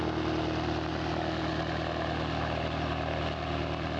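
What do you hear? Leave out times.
Piston engine and propeller of a light single-engine plane running steadily at taxi power.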